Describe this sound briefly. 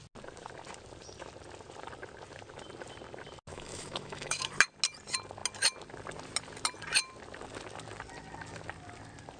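A pot of soup simmering while a metal ladle stirs it, knocking and clinking against the aluminium pot with scattered sharp clicks.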